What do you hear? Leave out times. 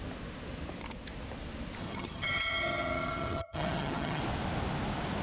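Steady rushing roar of a large waterfall, Dunhinda Falls.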